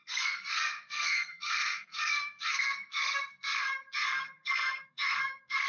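Parrot screaming over and over, harsh calls about two a second. The scream is a sign of anxiety.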